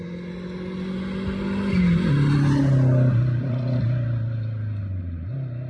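Rally car engine running hard as the car approaches and passes close by. It is loudest about two and a half seconds in, and its note drops as it goes past, then it pulls away.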